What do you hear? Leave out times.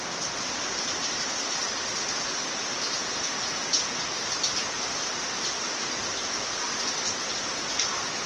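Steady rain at night: a dense, even hiss of falling rain, with scattered sharper drops ticking through it.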